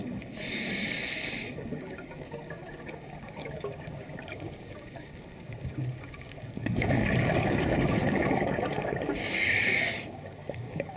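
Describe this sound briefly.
A scuba diver breathing through a regulator underwater.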